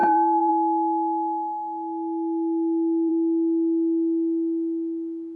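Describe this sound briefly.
Crystal singing bowl tuned to E ringing on with one steady pure tone that slowly swells and fades.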